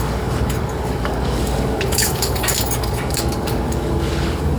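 Steady indoor background hum with a few faint steady tones, and a brief scatter of light metallic clicks and jingles about two seconds in.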